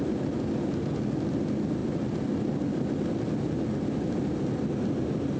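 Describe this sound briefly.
Steady jet airliner cabin noise during the climb after takeoff: engine and rushing-air noise heard from inside the passenger cabin, even and unchanging.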